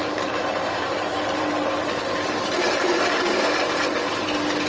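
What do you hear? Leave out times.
Electric chaff cutter running with a steady hum, with several louder rough bursts as carrots and potatoes are fed in and chopped.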